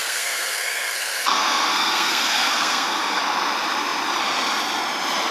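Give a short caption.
Propane torch flame hissing steadily as it heats a raw steel two-stroke exhaust pipe to bring out heat-tint colours.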